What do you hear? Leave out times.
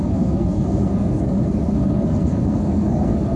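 Cabin noise of an Airbus A320 in the climb after takeoff: the steady, loud roar of the jet engines and airflow heard through the fuselage, with a low hum running through it.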